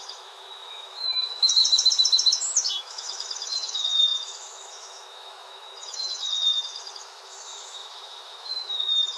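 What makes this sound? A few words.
songbird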